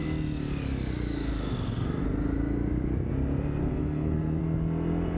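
Sport motorcycle engine running while riding, its revs rising and dipping in the first couple of seconds and then holding steady.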